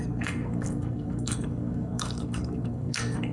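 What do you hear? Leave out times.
A person chewing steak close to the microphone, with many small irregular wet mouth clicks and smacks over a steady low hum.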